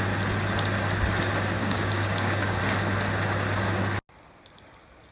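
Torrential rain falling steadily, with sharp ticks of individual drops and a steady low hum beneath it. About four seconds in it cuts off abruptly to much fainter, lighter rain.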